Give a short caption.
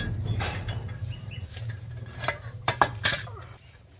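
Short steel rod pieces clinking against a rusty square steel tube as they are fitted into its drilled holes.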